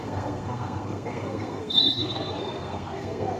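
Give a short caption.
Players and spectators calling out during a basketball game.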